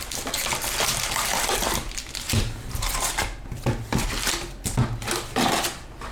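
Foil trading card packs crinkling as they are lifted out of a cardboard hobby box and stacked on a table, with soft taps as they are set down, several of them sharp.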